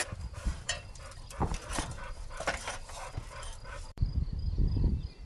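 Sponge rubbed over a freshly applied first coat of wall plaster in short, irregular scraping strokes, which stop abruptly about three and a half seconds in.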